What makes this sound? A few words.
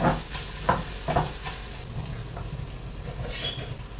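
stir-frying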